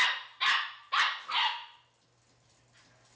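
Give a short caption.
A puppy barking.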